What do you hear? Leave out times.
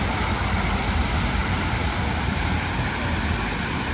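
Tiered cascade fountain: water spilling steadily over its stepped ledges into the basin, a constant rushing splash.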